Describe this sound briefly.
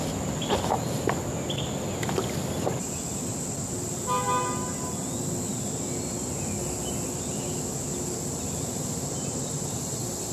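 Creekside outdoor ambience under a steady, high insect drone.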